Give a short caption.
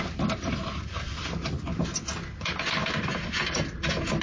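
Plastic fuel filter housing of a Ford 6.7L Powerstroke being handled and pushed up into its mount under the truck: an irregular run of clicks, knocks and rattles.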